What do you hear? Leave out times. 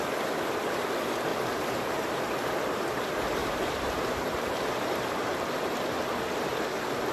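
Shallow river running over and between rocks in riffles, a steady rushing of water.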